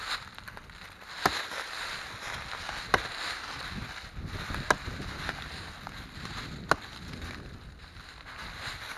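Hatchet chopping into a standing tree's bark, four sharp strikes a second and a half to two seconds apart, making hack-and-squirt cuts through the bark into the inner wood for herbicide.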